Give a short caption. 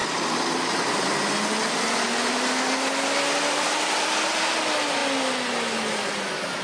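City road traffic heard from a moving bicycle: a steady rush of engine and tyre noise.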